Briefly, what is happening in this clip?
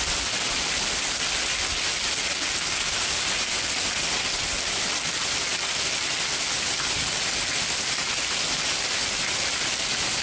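Heavy rain pouring down steadily: a dense, even hiss of a downpour with no let-up.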